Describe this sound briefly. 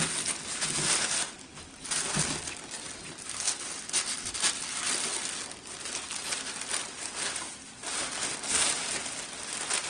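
Tissue paper crinkling and rustling in irregular bursts as hands crease it into folds and press it flat onto glued paper.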